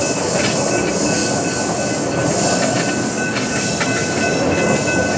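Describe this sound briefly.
Train rolling along the track.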